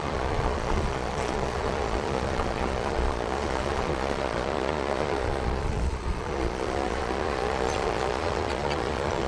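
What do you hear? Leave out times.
Shantui crawler bulldozer's diesel engine running steadily as the dozer pushes dirt and rock.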